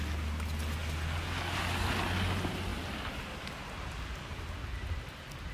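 A vehicle passing on a snowy street: its tyre hiss swells about one and a half seconds in and fades, over a low engine hum that stops about two and a half seconds in.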